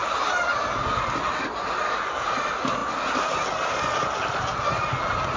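Many laying hens in a poultry house clucking and calling together, forming a loud, steady din.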